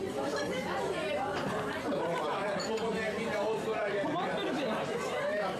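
Busy restaurant chatter: many voices talking over one another at once, a steady din of conversation in a large, crowded room.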